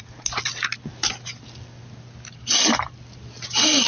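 Handling noise as a strap buckle is undone and paper and cloth are moved: a few small clicks, then two short crinkly rustles.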